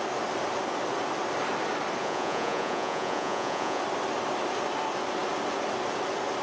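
Steady, dense noise of forging-plant machinery, loud and even throughout, with no distinct hammer blows.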